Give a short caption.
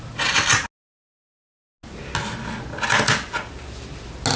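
Scissors snipping through the yarn fringe of a crocheted scarf in a few short bursts, with some handling noise.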